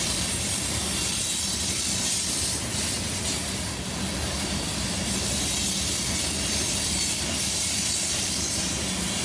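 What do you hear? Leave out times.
Freight train tank cars and covered hopper cars rolling steadily past on a curve, a continuous rumble and hiss of steel wheels on rail. A faint high squeal from the wheels on the curve comes and goes.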